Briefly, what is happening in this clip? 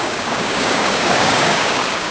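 Waves washing in.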